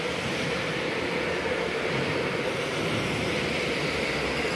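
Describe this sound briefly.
Electric go-karts racing on an indoor track: a steady whine from the kart motors that wavers slightly as the karts pass, echoing in the large hall.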